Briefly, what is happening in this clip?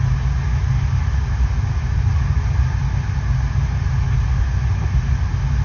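Steady rushing water of an indoor artificial surf wave, water pumped up and over the sheet-wave ramp: a continuous deep rumble with a hiss of water on top.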